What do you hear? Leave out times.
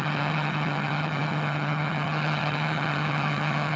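Combine harvester and grain-cart tractor running steadily in the field: a continuous engine drone with a steady low hum.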